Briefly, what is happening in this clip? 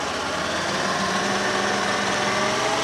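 Honda Pioneer 1000 side-by-side on snow tracks driving, its parallel-twin engine running.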